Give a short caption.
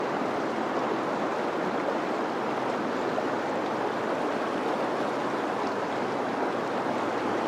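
River water rushing over rocks in rapids, a steady even rush.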